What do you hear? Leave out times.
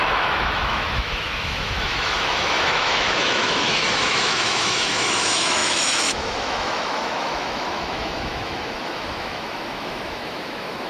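Boeing 737-800 airliner with its CFM56 turbofan engines at approach power, passing low overhead on final approach.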